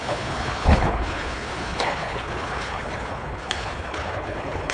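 Ice hockey play: steady rink noise with skates scraping on the ice, a low thud about a second in, and two sharp clacks near the end.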